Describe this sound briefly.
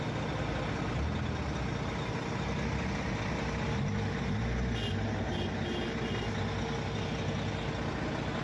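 Heavy trucks running along the road with a steady engine and traffic noise.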